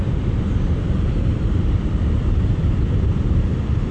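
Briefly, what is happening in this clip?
Steady low rumble of road traffic, with a few faint high chirps.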